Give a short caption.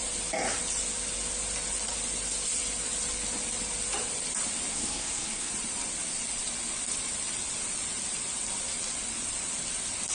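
Diced bottle gourd (lauki) and chana dal frying in oil in a steel kadhai, a steady sizzle. A few sharp clicks and taps come through it while the salt jar is handled.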